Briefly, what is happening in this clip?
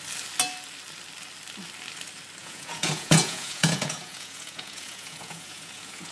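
Snow peas and ham sizzling in hot oil in a cazuela as they are sautéed and stirred.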